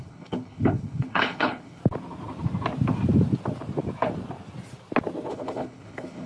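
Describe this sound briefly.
Hand tools being handled on a wooden workbench: scattered knocks and clicks of tools set down and picked up, with scraping and rubbing as a marking gauge is drawn along a pine board.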